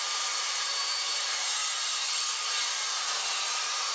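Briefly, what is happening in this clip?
Table saw ripping solid oak boards: the blade runs steadily under load through the cut.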